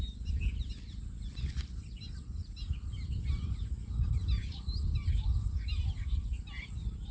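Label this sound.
birds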